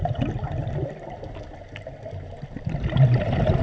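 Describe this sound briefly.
Underwater water noise around a swimming diver, heard through the camera.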